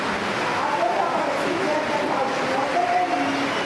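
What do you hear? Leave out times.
A person talking over a steady hiss of room noise; the words are not picked up as English.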